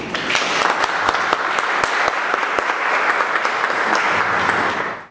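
An audience applauding: a dense patter of many hands clapping that cuts off abruptly to silence near the end.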